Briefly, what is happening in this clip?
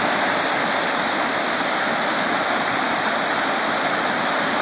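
Muddy floodwater rushing in a swollen river and churning white over a submerged barrier: a steady, even rush of water.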